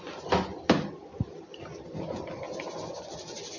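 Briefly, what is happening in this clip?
Wheat starch being sifted through a metal mesh sieve over a glass bowl.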